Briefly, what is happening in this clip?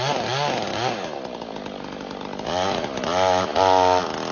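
Husqvarna Rancher 450 two-stroke chainsaw cutting into a tree trunk, its engine revving up and dropping back again and again.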